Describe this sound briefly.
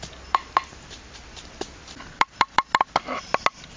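Wooden pestle pounding red chilies and garlic in a wooden mortar: a few single knocks.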